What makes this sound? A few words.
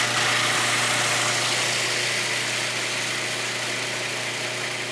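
food processor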